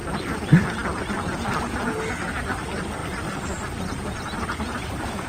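A large flock of domestic ducks quacking together while they feed, a dense chorus of many birds at once, with one brief louder sound less than a second in.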